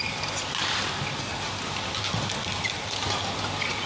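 Badminton rally: rackets hitting a shuttlecock, the sharpest hit about a second in, with brief high squeaks of court shoes and light footsteps on the court.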